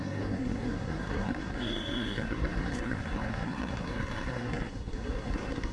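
Bajaj Pulsar NS200's single-cylinder engine running through a loud aftermarket exhaust as the bike is ridden. The revs slowly fall for about five seconds, dip briefly, then run steadier.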